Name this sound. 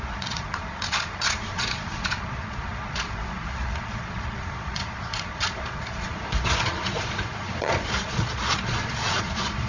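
airsoft magazine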